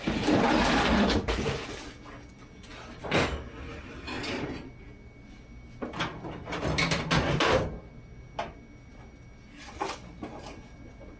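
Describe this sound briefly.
Rummaging through workbench storage for heat-shrink tubing and a heat gun.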